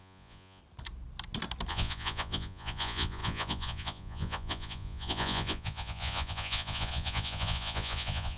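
Typing on a computer keyboard: rapid, irregular key clicks starting about a second in, over a low hum.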